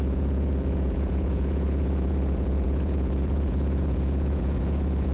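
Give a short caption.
Float plane's engine and propeller droning steadily, heard from inside the cabin.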